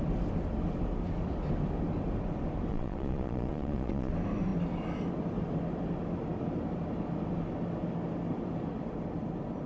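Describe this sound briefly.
Car tyres rumbling and clicking over the steel-grated boarding ramp of a car ferry, heard from inside the car, under a low steady engine hum.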